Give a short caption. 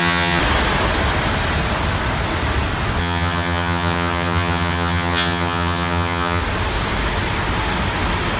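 Steady road traffic noise from a busy city highway, a continuous wash of passing cars and trucks.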